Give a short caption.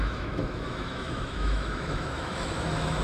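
A vehicle driving on a snow-covered highway: steady low road and wind rumble.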